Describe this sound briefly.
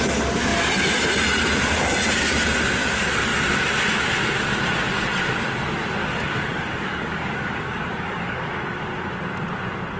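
ЭП20 electric locomotive and its double-deck passenger cars passing at speed, a continuous rumble and clatter of wheels on rail with some high wheel squeal.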